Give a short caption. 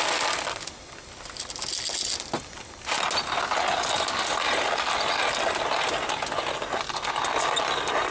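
Stainless steel hand-crank coffee grinder grinding coffee beans.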